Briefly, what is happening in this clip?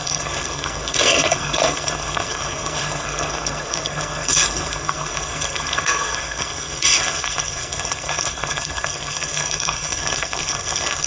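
Pot of chicken pochero broth bubbling on the stove.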